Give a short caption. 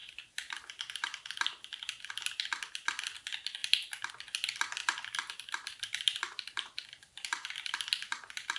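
Typing on a Mercury65 prototype mechanical keyboard with a brass plate, lubed Alpaca linear switches and GMK Olivia keycaps: fast, continuous keystroke clicks.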